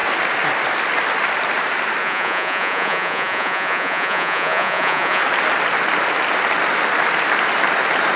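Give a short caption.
Large audience applauding, steady sustained clapping from many hands.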